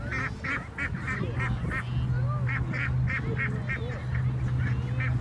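A small flock of white domestic ducks quacking in a rapid series of short calls, about three a second, with a brief pause about halfway through, over a low steady hum.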